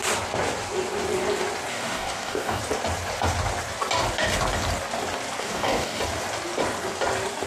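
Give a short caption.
Petchay-and-tofu stew simmering in a metal wok, with a steady bubbling hiss. A wooden spatula stirs it, knocking against the wok several times.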